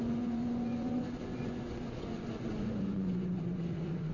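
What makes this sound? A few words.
car engine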